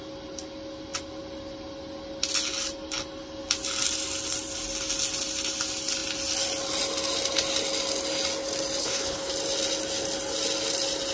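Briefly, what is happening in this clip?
Stick-welding arc from a cheap 110-volt welder: a few short crackles as the 7018 rod is struck.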